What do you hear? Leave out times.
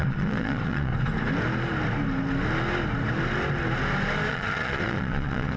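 Ultra4 race car's engine heard from inside the cockpit, its pitch climbing and dropping again and again as the driver works the throttle through the turns, over a loud steady rush of noise from the ride over dirt.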